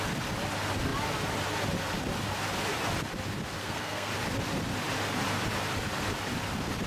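Wind buffeting the microphone in uneven gusts, with a faint steady low hum underneath.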